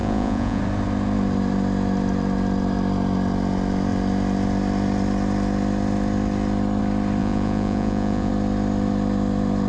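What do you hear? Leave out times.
Honda CRF150R dirt bike's single-cylinder four-stroke engine running under way at a steady, even pitch, heard close up from the bike.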